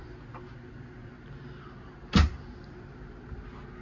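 A single loud thump, like a knock or bump against wooden interior panelling, about two and a half seconds in, over a steady low hum.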